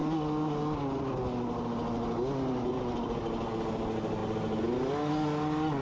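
Small youth dirt bike's engine running hard under the rider, one steady pitch that drops about half a second in, then climbs and falls with the throttle twice.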